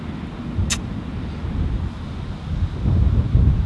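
Wind buffeting the microphone outdoors, a low uneven rumble that swells near the end. A brief high squeak comes about a second in.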